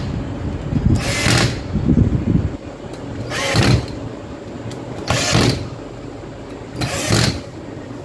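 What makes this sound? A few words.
cordless drill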